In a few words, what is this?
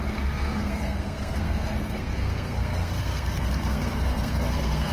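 bus engine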